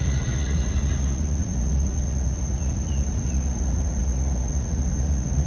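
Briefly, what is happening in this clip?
Insects singing in one steady, high-pitched drone over a low, even rumble.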